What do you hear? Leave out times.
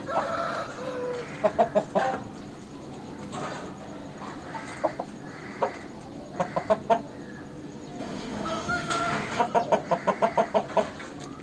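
Aseel roosters clucking in short runs of rapid pulses.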